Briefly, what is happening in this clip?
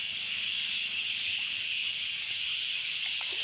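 Water splashing and dripping as a wet fishing net is hauled up out of the river by hand.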